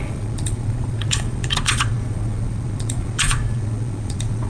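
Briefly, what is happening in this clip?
Computer keyboard keys and mouse buttons clicking: about a dozen single sharp clicks at uneven intervals, over a steady low hum.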